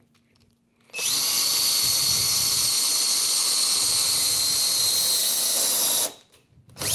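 Hercules HC92K1 20 V brushed cordless hammer drill, in drill mode, boring into a wooden board with a 5/32-inch bit. The motor spins up with a short rising whine and runs steadily for about five seconds, stops, then starts again about a second later.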